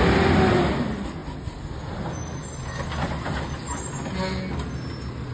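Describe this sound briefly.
Automated side-loader recycling truck running.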